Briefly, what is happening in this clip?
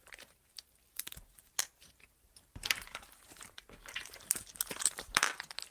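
Homemade slime full of flat glass pebbles being squeezed and kneaded by hand.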